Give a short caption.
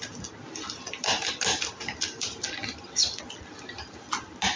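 Metal spoon clinking and scraping against a glass bowl while stirring a thick batter of grated potato, flour and egg: faint, irregular clicks.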